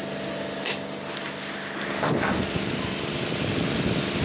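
A hammer knocks once on a coconut shell about a second in; from about two seconds in there is a run of irregular cracking and scraping as the shell is worked open by hand. A steady motor hum runs underneath.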